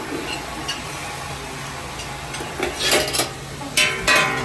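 Stainless-steel buffet chafing dish lids being handled and opened: a few sharp metal clinks with a brief ringing about three seconds in and again around four seconds in, over a steady low hum.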